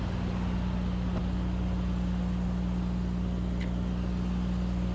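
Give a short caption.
Heavy diesel engine idling with a steady low drone, typical of a semi-truck parked at a loading dock.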